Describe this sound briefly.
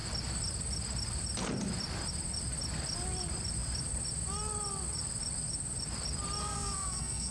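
Insects chirping throughout.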